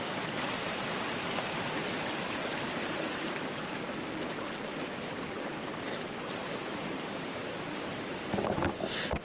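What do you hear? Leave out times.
Steady rushing of flowing water, an even hiss that holds throughout.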